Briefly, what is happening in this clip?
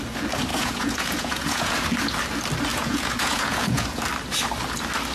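Two-and-a-half-week-old Siberian husky puppies shuffling and scrabbling about on a soft padded whelping-box liner, a light rustling with small scattered clicks.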